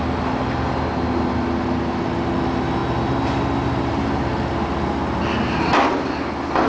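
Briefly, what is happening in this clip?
Farm tractor diesel engine running steadily while its tipper trailer unloads silage.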